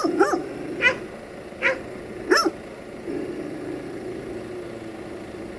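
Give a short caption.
A dog barking repeatedly.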